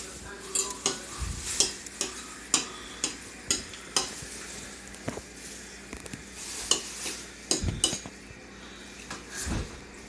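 Metal fork clinking and scraping against a bowl in irregular quick taps as spaghetti is twirled and eaten, with a few dull thumps.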